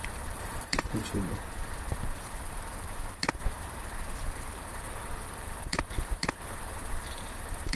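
Computer mouse button clicking: five short, sharp clicks spread out, two of them close together a little past halfway.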